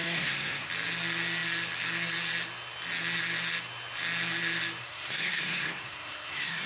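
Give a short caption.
Flexible-shaft Dremel rotary tool running steadily, its metal-cutting bit grinding and smoothing the exhaust port of a Stihl 034 AV chainsaw cylinder.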